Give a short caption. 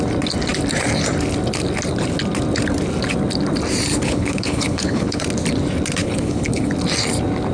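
Close-up eating sounds of two people eating chicken curry and rice by hand: chewing and biting, with fingers scraping and mixing rice on metal plates making many small clicks and scrapes.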